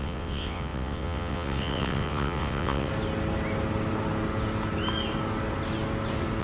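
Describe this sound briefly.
A steady low motor drone.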